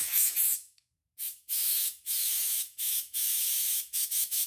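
Compressed-air blow gun blowing foam cleaner out of a chainsaw carburetor in hissing blasts. There is one long blast near the start, then several of about half a second, and a quick run of short bursts near the end.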